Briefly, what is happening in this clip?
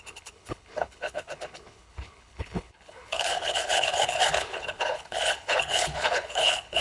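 A trigger spray bottle squirting several times in quick succession.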